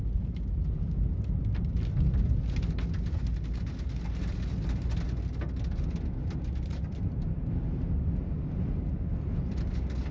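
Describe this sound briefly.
Vehicle driving, heard from inside the cabin: a loud steady low rumble of engine, tyres and wind.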